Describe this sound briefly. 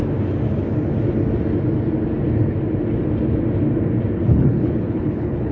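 Steady road and engine noise of a car cruising at highway speed, heard from inside the car.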